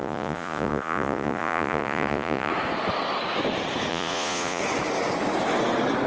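A formation of nine Red Arrows BAE Hawk T1 jets flying past, the jet noise growing louder and higher-pitched as the formation nears, heaviest in the second half.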